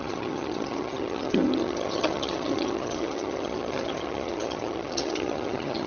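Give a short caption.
Plantain slices frying in a pot of hot oil.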